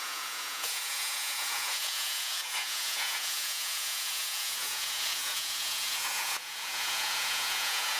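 CNC plasma cutting torch cutting steel sheet: a loud, steady hiss of the plasma arc and its air jet. A sharp click about half a second in is followed by a louder hiss, and the sound drops out briefly about six seconds in before it picks up again.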